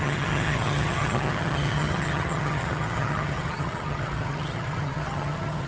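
Distant diesel locomotive hauling a passenger train on its approach: a steady low rumble, with a few faint, high, short chirps above it.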